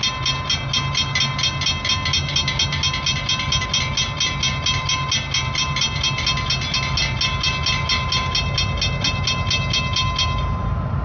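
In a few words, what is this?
train horn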